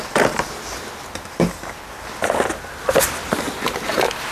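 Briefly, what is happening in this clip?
Hands handling laptop parts and material on a workbench: rustling and crinkling, with scattered sharp clicks and taps.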